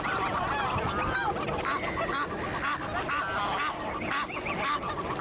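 A crowd of waterfowl calling, with many overlapping honks and quacks. From about two seconds in, a run of loud, harsh quacks comes roughly twice a second.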